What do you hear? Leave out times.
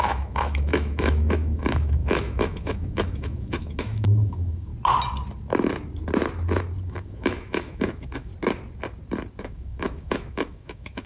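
Close-miked biting and chewing of white chalk lumps: a rapid run of dry, crisp crunches.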